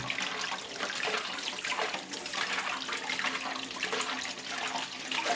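Kitchen tap running into a stainless steel pot in the sink, the water splashing as a hand rubs boiled beef tripe in it to wash off the fat.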